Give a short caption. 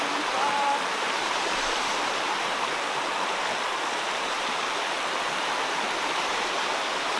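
Steady rush of flowing stream water, even and unbroken.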